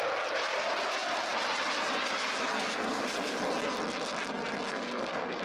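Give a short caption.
Military jet departing under full power: a loud, continuous engine rush that grows deeper as the aircraft passes and climbs away.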